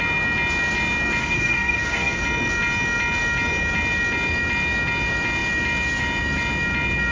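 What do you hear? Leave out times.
Manifest freight train's cars rolling past at close range, a steady rumble of wheels on rail. Several steady high-pitched tones ring unbroken over it throughout.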